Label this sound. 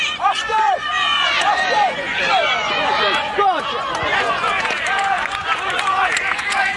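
crowd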